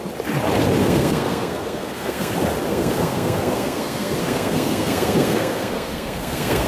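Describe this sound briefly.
Ocean surf.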